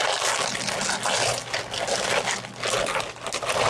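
Packaging crinkling and rustling in irregular bursts as it is handled and pulled open to get a t-shirt out.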